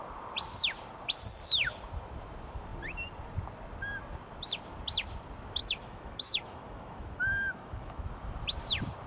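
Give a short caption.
Handler's whistle commands to a working Border Collie sheepdog: a string of short, sharp whistles, some held on one note and some swooping up and down.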